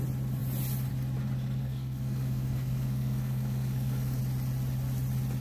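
Hydroseeder's engine and pump running steadily while the deck-mounted nozzle sprays mulch slurry: a steady hum under a hissing rush. It cuts off suddenly near the end.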